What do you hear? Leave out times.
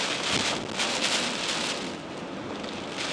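Typhoon wind and heavy rain lashing a moving car, a dense steady rush of noise.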